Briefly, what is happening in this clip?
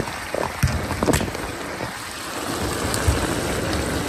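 Igado stew simmering in a skillet, its sauce bubbling and sizzling with a steady crackling hiss.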